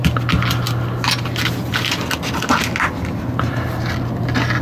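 Light crackling and rustling of a thin plastic candy-kit tray being handled while crumbly waffle dough is picked out and pressed together by hand, with one sharp click about three seconds in.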